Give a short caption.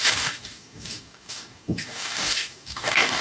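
Small items and plastic packaging being handled and set down on carpet: irregular rustling, crinkling and light clicks.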